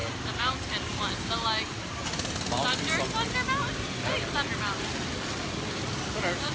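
Small gasoline engines of ride-on race cars running on a track, a steady low drone under people talking.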